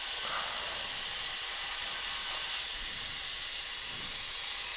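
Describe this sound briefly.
High-speed dental handpiece with a fine diamond bur cutting through an old porcelain-fused-to-metal crown: a thin high whine that dips a few times under load, over a steady hiss.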